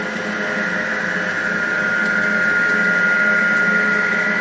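Model train running on a layout, a steady high whine over an even hiss.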